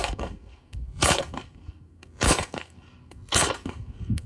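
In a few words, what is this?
pistol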